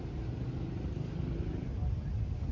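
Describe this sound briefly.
Outdoor ambience: a low, uneven rumble with faint distant voices.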